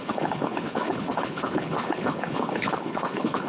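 Horse's hooves striking a dirt track as it is ridden, a steady run of short, sharp hoofbeats, several a second.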